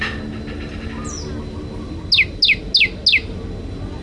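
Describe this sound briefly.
Caged common tailorbird calling: a few faint high falling calls.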